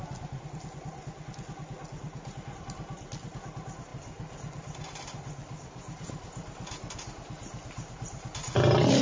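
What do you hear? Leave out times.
Small engine of the vehicle carrying the camera, running steadily as it rides along a street.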